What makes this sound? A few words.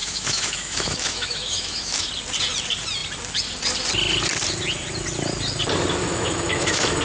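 rustling grass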